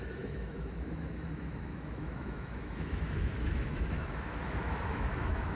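Outdoor city background: a steady rumble of passing traffic with wind buffeting the microphone, swelling louder about halfway through.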